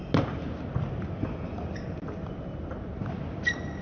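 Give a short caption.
Table tennis rally: the plastic ball clicking sharply off the rackets and the table in quick alternation.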